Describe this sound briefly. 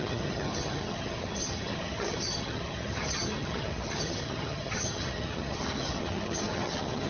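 Freight train of tank cars rolling past: a steady rumble of steel wheels on rail with a running series of sharp clicks as the wheels cross rail joints.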